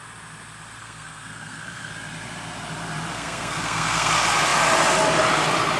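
A motor vehicle approaching and passing by, growing steadily louder to its loudest about four and a half to five and a half seconds in, then starting to fade.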